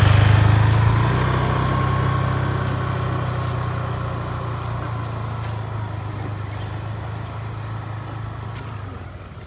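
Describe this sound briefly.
Small automatic motor scooter riding past on a dirt track, its engine hum swelling as it approaches and fading as it goes.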